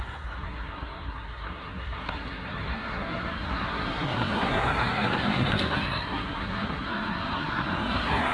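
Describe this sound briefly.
Road traffic.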